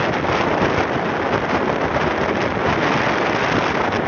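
Strong wind rushing over the microphone of a vehicle travelling along the road, a steady loud rush with no clear engine note.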